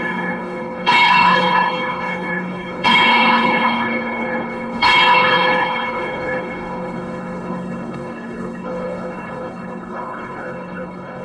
Schloßberg, Graz, Österreich - Car-alarm, clocktower and church-bells at 7 oclock
The internal condenser-mics of my fieldrecorder (H4N Pro) were used. The device stood on the stonewall around the clocktower on a small stand and pointed south-west.
It was a sunny morning, which was particularly silent at first, because of the corona-virus lockdown. All of a sudden the alarm of a car standing somewhere far away began to beep loudly, and the noise overlaid the whole area around the "Schlossberg" and "Hauptplatz". Shortly after the alarm had stopped the curch-bells of Graz began to ring at 7 o'clock in the morning, together with the bells of the clocktower immediately behind me. After the churches went quiet again, I stopped the recording.